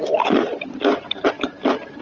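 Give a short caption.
Close-miked chewing and biting of macaroni and cheese and breaded chicken nuggets: a steady run of wet mouth clicks.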